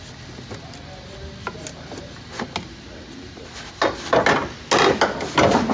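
Hands loosening and working the clear plastic cover and collar ring of a Davco fuel filter housing: faint scattered clicks, then from about three and a half seconds in repeated loud rubbing and scraping of plastic.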